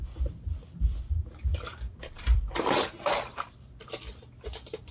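Plastic clicks and knocks as a Hot Wheels carrying case is opened and die-cast toy cars are rummaged in its plastic tray, with the loudest clatter about three seconds in and lighter clicks after it.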